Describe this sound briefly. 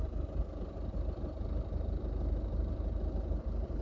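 Wind buffeting the microphone with a deep, unsteady rumble.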